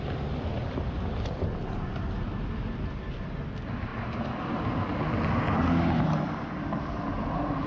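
Street traffic noise with a car passing close by: its engine grows louder to a peak about five and a half seconds in, then fades.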